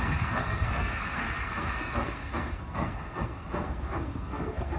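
Steam locomotive approaching at low speed: a steady hiss of steam, then from about halfway a rhythmic beat of roughly three strokes a second as it draws near.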